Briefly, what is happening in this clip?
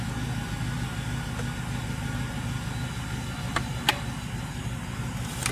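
Chevy 5.3L V8 idling steadily, heard from the cab.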